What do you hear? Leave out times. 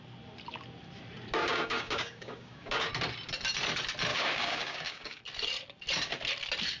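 A whiskey sour being mixed: pouring into a glass.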